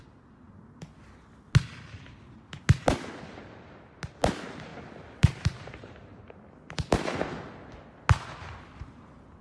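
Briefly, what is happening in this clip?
Fireworks going off.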